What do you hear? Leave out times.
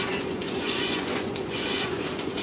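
Tennis string being drawn by hand through the racquet's strings while stringing it on a stringing machine.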